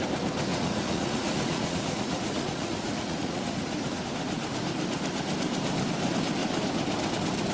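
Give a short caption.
Kaman K-MAX helicopter running on the ground with its turboshaft engine and intermeshing twin rotors turning at speed, a steady loud din of rotor chop and engine noise.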